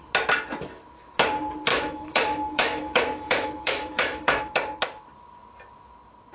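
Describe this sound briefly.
Blacksmith's hand hammer striking red-hot iron on the anvil, forging a 90-degree bend at the offset of a bolt-tong blank: a few spaced blows, a short pause.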